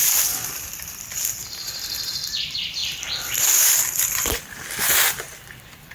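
Footsteps crunching through dry fallen leaves on a stony forest floor. There are a few separate steps, the loudest about four seconds in, with quiet outdoor background between them.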